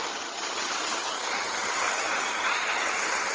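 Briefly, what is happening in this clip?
Waterfall cascading over rock ledges.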